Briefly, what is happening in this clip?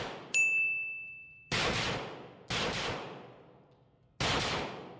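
Iron City Rifle Works PCC9 Berserker 9, a 9mm pistol-caliber carbine, fired semi-auto at a steady pace.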